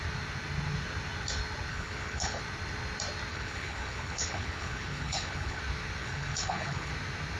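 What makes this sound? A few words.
computer mouse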